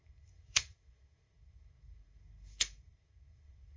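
Two sharp clicks about two seconds apart from tweezers handling small letter stickers and tapping them onto a paper planner page.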